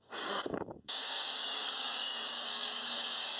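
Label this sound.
circular saw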